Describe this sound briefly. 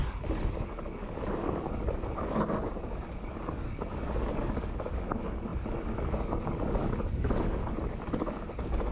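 Mountain bike descending a rough dirt singletrack at speed: wind rushing over the microphone, tyres rolling over dirt and rocks, and a steady stream of knocks and rattles from the bike over the bumps.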